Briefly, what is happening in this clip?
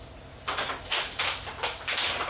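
Plastic food packets rustling and crinkling as they are handled and set on a kitchen cupboard shelf.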